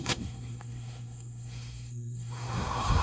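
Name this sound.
zipper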